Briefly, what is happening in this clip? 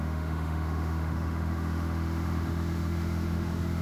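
Sport motorcycle engine running at a steady cruising speed while riding, a steady low drone.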